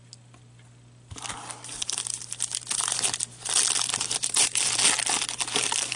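Foil trading-card pack wrapper being torn open and crinkled by gloved hands, starting about a second in and going on as a loud, dense crackle.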